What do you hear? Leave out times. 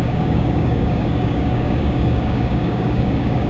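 Steady low hum with a faint background rumble, unchanging throughout.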